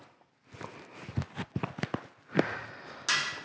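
Light clicks, taps and rustling as a man handles his gear and puts on a disposable dust mask, with a short breathy rustle near the end.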